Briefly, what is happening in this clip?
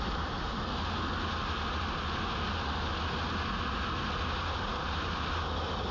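Wind rushing over the microphone together with a Kawasaki Ninja ZX-10R's inline-four engine running at a steady highway cruise. The rush is loud and even throughout, with a heavy low rumble from the wind buffeting.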